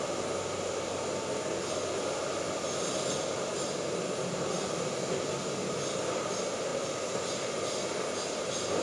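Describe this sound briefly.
Steady rushing machine noise.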